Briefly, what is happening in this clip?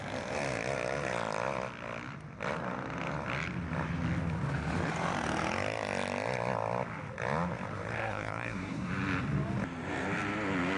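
Several motocross motorcycle engines revving hard, several at once, their pitch rising and falling and overlapping as the bikes accelerate out of a corner and pass by.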